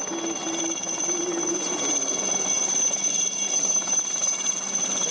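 SA 316B Alouette III helicopter running steadily as it hovers low, its rotor beating over the high whine of its turboshaft engine.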